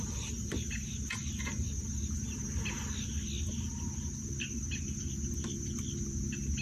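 Steady high-pitched insect trill, with a low rumble underneath and a few light clicks.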